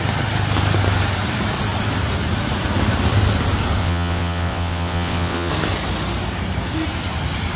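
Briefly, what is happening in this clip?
Road traffic on a rain-wet city street.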